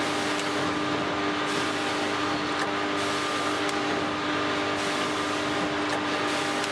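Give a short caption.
ATM 920W vertical granule packing machine running: a steady mechanical hum with several fixed tones over a constant hiss.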